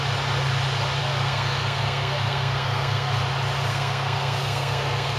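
New Holland CX8090 combine harvester running steadily while harvesting barley: a constant, even machine noise over a low, evenly pulsing hum.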